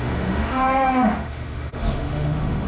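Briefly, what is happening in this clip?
Dairy cows mooing: two long moos.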